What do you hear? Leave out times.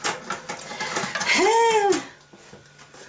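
A plastic bowl and kitchen scale being handled and set down: a run of light knocks and clatters.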